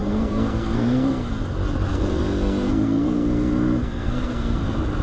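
Dirt bike engine running under throttle: the revs rise and fall about half a second in, hold fairly steady, then drop away about three and a half seconds in.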